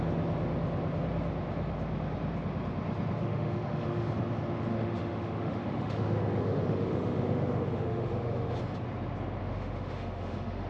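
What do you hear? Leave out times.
Scania P410 truck's diesel engine heard from inside the cab while driving, over steady road and tyre noise. The engine note steps up and down several times.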